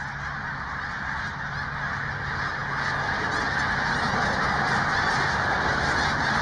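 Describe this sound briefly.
A massive flock of thousands of snow geese calling all at once in flight, a dense, continuous din of overlapping calls.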